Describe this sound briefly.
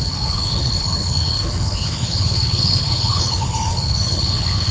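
Insects chirping in a steady, high-pitched pulsing trill over a low background rumble.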